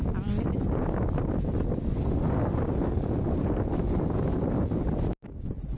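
Wind buffeting the microphone: a loud, steady noise weighted to the low end, breaking off abruptly about five seconds in.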